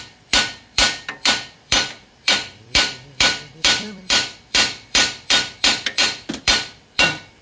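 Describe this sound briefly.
Claw hammer repeatedly striking the metal of a Ford Focus SVT's front strut assembly and knuckle, to knock the old strut loose where it is stuck in the knuckle clamp.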